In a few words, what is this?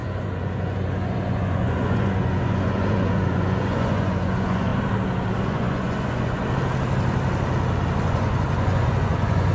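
diesel engine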